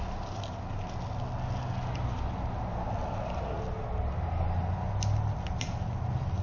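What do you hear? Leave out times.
Handling noise from fitting a metal ornament cap onto a clear plastic ornament's neck: scattered light clicks and rubbing over a steady low hum.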